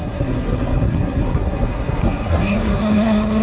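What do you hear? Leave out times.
Yamaha R15M's single-cylinder engine, heard from the rider's seat while riding. Its pitch rises and falls repeatedly as the bike accelerates, holds high revs and slows.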